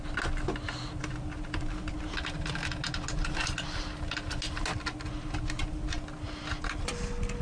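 Light, scattered clicks of PC power and data cable connectors and cables being handled and plugged in inside a steel PC case, along with a faint steady tone that steps higher near the end.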